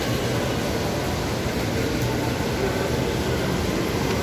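Steady background ambience of a busy shopping mall: an even rumbling noise with faint distant voices.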